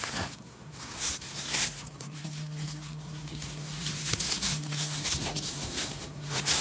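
Snow crunching and scraping under a golden retriever rolling and squirming on its back in it, in irregular scratchy rustles.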